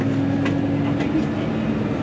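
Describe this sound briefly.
Mercedes-Benz Citaro G C2 articulated city bus idling at a stop, its diesel engine running with a steady low hum.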